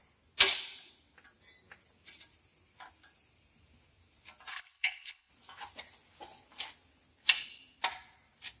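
Sharp metallic clicks and taps from a storm door's aluminium hinge and rod being worked by hand. One loud click with a short ring comes about half a second in. A scatter of lighter clicks follows, with several louder ones near the end.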